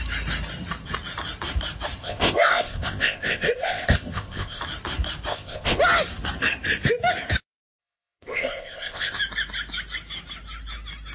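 Continuous laughter, with a few short rising calls mixed in. All sound cuts out briefly a little past halfway, then the laughter resumes.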